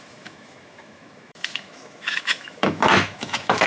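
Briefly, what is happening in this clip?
DeWalt trigger clamps being handled: steel bars and plastic clamp bodies clicking, knocking and scraping together as the bars are fitted end to end. Irregular clicks throughout.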